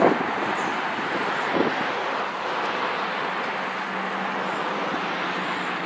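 Semi truck hauling a tanker trailer through an intersection, its engine drone under a steady wash of traffic and tyre noise. A gust of wind buffets the microphone right at the start.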